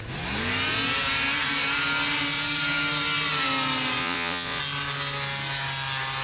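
Drag-racing snowmobiles launching at full throttle: the engine pitch climbs sharply about half a second in, then holds steady at high revs as the sleds run down the track.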